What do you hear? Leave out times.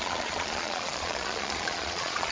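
A steady, even hiss of background noise that holds at the same level throughout.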